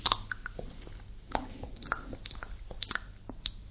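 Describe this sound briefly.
ASMR mouth sounds made very close to the microphone: irregular wet clicks and smacks of lips and tongue, coming in quick clusters.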